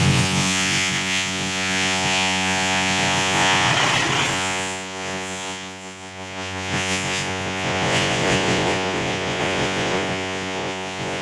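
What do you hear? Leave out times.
CC203 diesel-electric locomotive passing at full throttle on an upgrade.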